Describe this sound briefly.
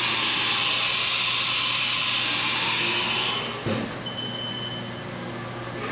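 Haas TM-1 CNC toolroom mill running its program: the CAT-40 spindle and axis drives wind up and down in pitch.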